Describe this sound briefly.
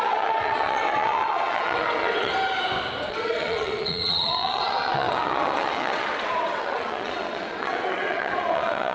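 A basketball bouncing on a gym's hardwood court during live play, with players' and spectators' shouts and chatter echoing around a large gymnasium.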